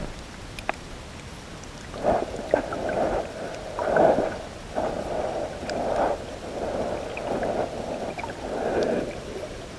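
Muffled water sound picked up by an underwater camera in shallow sea: irregular swishes of moving water, about one a second, with a few faint clicks.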